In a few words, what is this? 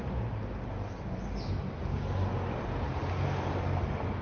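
handling noise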